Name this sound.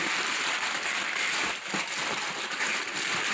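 packing paper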